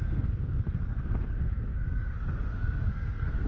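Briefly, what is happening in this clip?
Honda CRF1100L Africa Twin's parallel-twin engine running at a steady cruise, heard as a dense low rumble mixed with wind noise on the mounted camera's microphone. A whine sits above it and rises slowly in pitch as the bike gathers a little speed.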